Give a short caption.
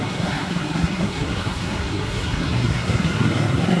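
A low, rough, steady drone, as from a running motor.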